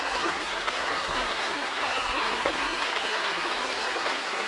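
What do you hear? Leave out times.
Shallow creek water running steadily over rocks, an even, unbroken rush.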